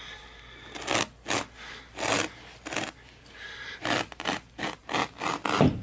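Carpet knife slicing through carpet, a series of short rasping strokes that come faster, several a second, in the second half.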